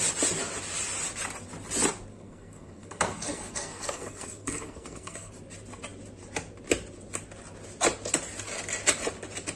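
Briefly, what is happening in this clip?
A cardboard packaging box being handled and opened by hand: scattered taps, knocks, scrapes and rustles of cardboard.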